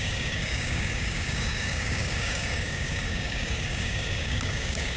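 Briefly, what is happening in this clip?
Small robot's motor whirring steadily at one pitch over a low rumble.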